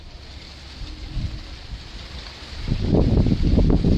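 Wind buffeting the microphone: a low rumble that swells into a loud gust about three seconds in.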